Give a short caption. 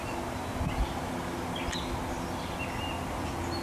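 Short bird chirps now and then over a steady low outdoor rumble.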